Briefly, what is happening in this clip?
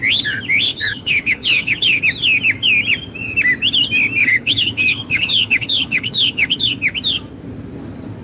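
A songbird singing long runs of quick, high chirping notes in three spells.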